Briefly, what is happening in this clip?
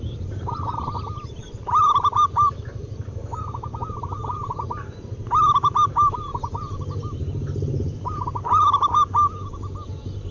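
Zebra doves (perkutut) singing: phrase after phrase of quick, staccato cooing notes.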